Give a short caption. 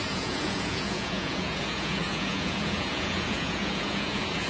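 Angle grinder cutting steel.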